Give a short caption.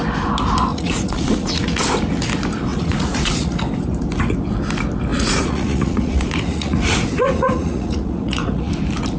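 Food-handling sounds.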